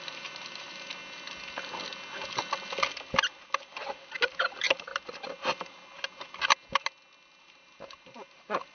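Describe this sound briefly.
A steady hum and hiss.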